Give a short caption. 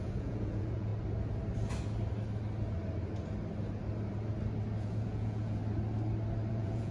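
Inside a Scania K230UB single-deck city bus on the move: its rear-mounted five-cylinder diesel engine running steadily with a deep hum, over road and tyre noise. A faint whine comes and goes on top.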